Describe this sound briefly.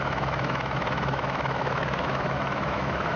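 Aérospatiale AS355F2 twin-turbine helicopter running steadily, its main rotor and turbines giving a continuous low hum under a broad rushing noise as it hovers and manoeuvres near the pad.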